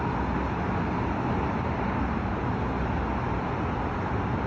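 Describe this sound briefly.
Steady outdoor background noise: a low rumble with an even hiss above it, unchanging and without distinct events.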